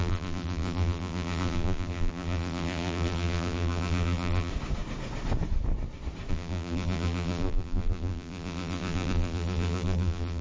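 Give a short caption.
Passenger train carriage in motion: the steady rumble and clatter of wheels on the rails, mixed with rushing air.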